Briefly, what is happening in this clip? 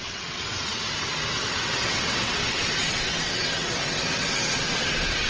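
Steam locomotive Taff Vale Railway No. 85, an 1899 0-6-2 tank engine, hissing loudly as steam jets out of its open cylinder drain cocks. The hiss grows steadily louder.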